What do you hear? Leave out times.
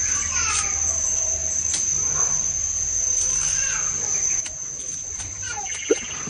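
Insects chirring in a steady, unbroken high-pitched trill, with a few faint sharp clicks as the hard, scaly skin of a snake fruit is peeled by hand.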